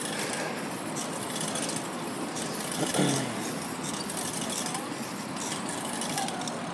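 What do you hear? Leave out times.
Steady outdoor hum of distant road traffic.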